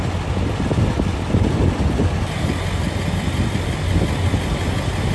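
Wind buffeting the microphone in irregular gusts over the steady low hum of idling engines.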